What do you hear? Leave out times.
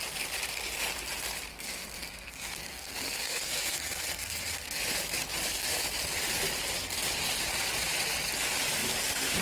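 Plastic wrapping crinkling and rustling as a microphone stand is pulled out of its plastic bag over bubble wrap, with many small crackles.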